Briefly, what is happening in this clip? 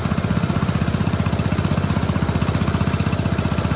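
Small engine of a ride-on garden-railway locomotive running steadily as it travels along the track, pushing snow with its front plow.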